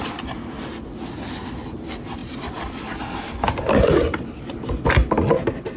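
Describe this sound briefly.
Cardboard whisky carton being opened and the glass bottle slid out: soft rubbing and scraping of card.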